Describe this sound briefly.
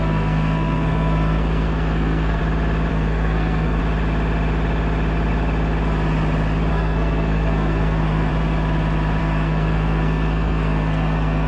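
Kubota compact tractor's diesel engine running steadily at a constant speed.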